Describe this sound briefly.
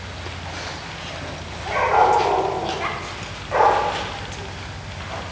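Nova Scotia duck tolling retriever vocalizing in excitement.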